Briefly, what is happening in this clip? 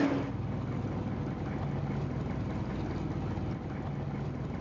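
A boat's engine running steadily, a low even hum under a wash of noise.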